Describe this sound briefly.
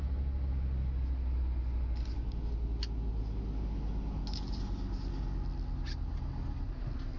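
Sisu truck's diesel engine running steadily, heard from inside the cab as a loud low drone.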